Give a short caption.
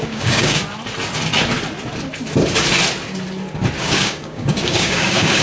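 Wrapping paper rustling and tearing in a run of short bursts as presents are unwrapped and handled.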